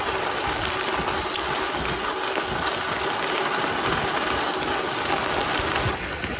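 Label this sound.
wind noise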